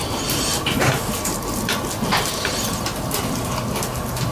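Kitchen knife slicing through a slab of minced pork, the blade tapping the wooden board in a few sharp clicks, the loudest about a second in, over a faint steady hum.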